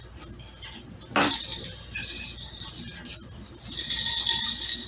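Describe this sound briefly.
Ice and glass clinking as a tall glass of iced drink is picked up and handled.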